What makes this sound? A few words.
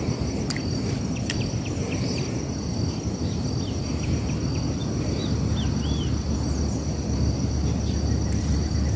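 insect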